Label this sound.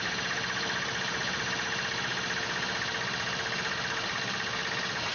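car engine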